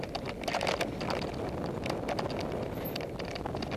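Mountain bike ridden over dirt singletrack, heard from a mounted action camera: tyres rolling over dirt and rocks with a constant run of quick rattles and clacks from the bike, and wind rushing on the microphone.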